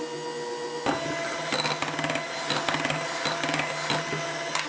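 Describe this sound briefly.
Electric hand mixer whipping a thick cream cheese and cream mixture in a glass bowl.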